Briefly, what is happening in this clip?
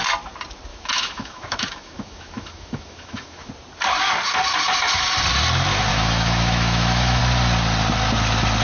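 A few scattered knocks and clicks.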